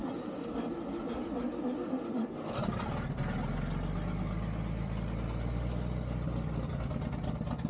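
1926 Ahrens-Fox fire truck's engine running as the truck rolls up with a wavering note, then settling into a steady low idle once it stops, a little over two seconds in. The old engine runs, though not well enough to drive the truck up onto a trailer.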